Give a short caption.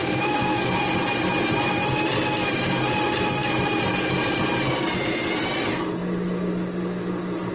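Sewing machine stitching a seam around the edge of a quilted fabric piece, its motor whine wavering slightly with speed.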